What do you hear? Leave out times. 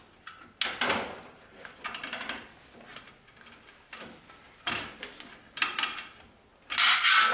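Irregular metallic clanks, clinks and scrapes of a steel drum-brake backing plate.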